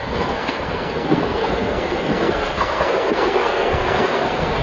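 Shallow alpine river rushing over a gravel riffle around an inflatable kayak, a steady rush of water with small irregular splashes against the hull.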